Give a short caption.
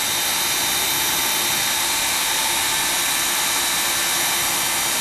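Bench-top bandsaw running and cutting pallet wood, a steady hum and hiss.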